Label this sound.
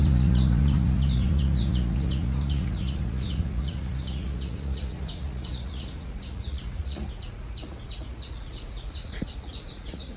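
chirping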